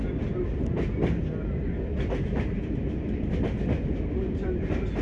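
Class 104 diesel multiple unit running along the line, heard from the driver's cab: a steady low rumble of the diesel engine and running gear, with frequent irregular clicks and knocks from the wheels on the track.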